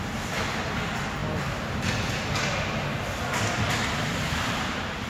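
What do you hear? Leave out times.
Ice hockey play in a rink: several short scraping hisses of skates cutting the ice and clacks of sticks on the puck, over a low murmur of spectators.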